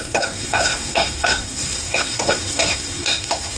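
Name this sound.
frying pan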